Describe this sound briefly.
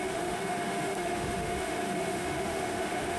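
Steady machine hum with fixed pitches, running without change at an even level.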